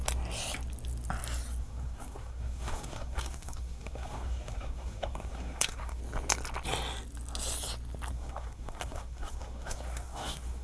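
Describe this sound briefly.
Close-miked eating: a person chewing big handfuls of rice and meat curry with the mouth full, wet smacking with crisp crunching clicks coming irregularly all the way through.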